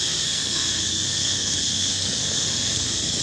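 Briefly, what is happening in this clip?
Steady chorus of insects: a continuous high buzz that holds without a break.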